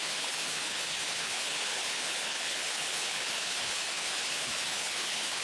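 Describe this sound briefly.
Steady outdoor hiss.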